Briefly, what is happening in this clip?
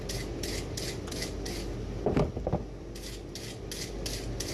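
A carrot being shredded into strips with a hand-held peeler, in runs of quick repeated scraping strokes broken by short pauses, with a few sharp knocks.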